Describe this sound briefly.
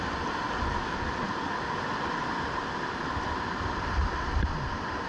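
Steady rush of river whitewater through a rapid, with scattered low thumps and knocks on the microphone.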